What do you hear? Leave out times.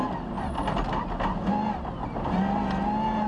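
Off-road rally car engine running hard, its pitch rising and falling as the car accelerates and shifts.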